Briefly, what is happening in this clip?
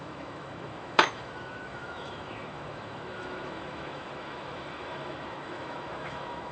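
Small plastic water-testing equipment, a pool tester, test tubes and a syringe, clicking as it is handled and set down on a table.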